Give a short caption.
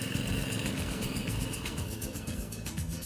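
Steady low drone of a vehicle's engine and road noise, heard from inside the cab, with a few snatches of a man's voice.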